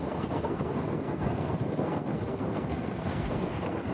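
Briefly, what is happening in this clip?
Steady wind rushing over the microphone of a motorcycle on the move, with the bike's engine running underneath.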